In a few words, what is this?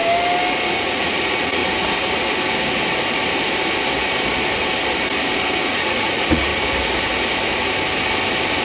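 ducted fan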